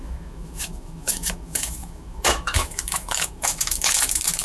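Foil Pokémon booster-pack wrappers crinkling and crackling as they are handled, after a quiet first half with a few light clicks.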